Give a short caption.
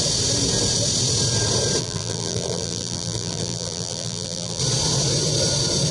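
A chorus of cicadas buzzing steadily and high-pitched over a shallow stream trickling across pebbles.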